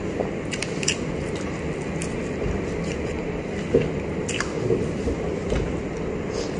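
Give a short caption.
A man chewing a mouthful of chicken afritada and rice, with scattered sharp mouth clicks and smacks, over a steady low room hum.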